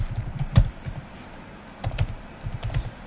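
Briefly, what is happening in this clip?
Computer keyboard typing in several short bursts of keystrokes.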